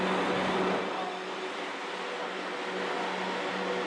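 Class 444 Siemens Desiro electric multiple unit running slowly through the platform, its traction equipment giving a steady hum made of several held tones over rolling noise. It gets a little quieter about a second in.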